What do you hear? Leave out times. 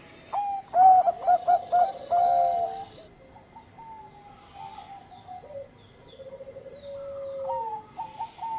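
Zebra dove (perkutut) cooing.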